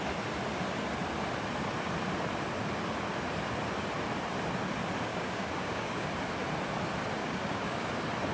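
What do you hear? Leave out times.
Rocky mountain stream rushing over boulders and small cascades.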